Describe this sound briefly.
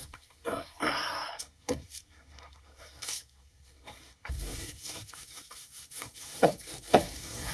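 A 1.5-inch angled Chinex-bristle paintbrush scrubbing primer onto a door panel.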